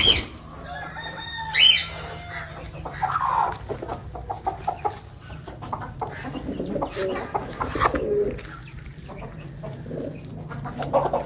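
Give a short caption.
Pigeons and chickens.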